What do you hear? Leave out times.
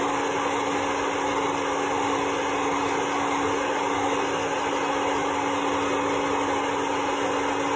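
Hair dryer running steadily, blowing air onto a dog's coat, with a steady hum.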